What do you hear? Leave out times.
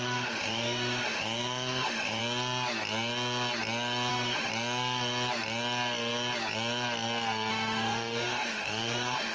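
Two-stroke petrol chainsaw engine running.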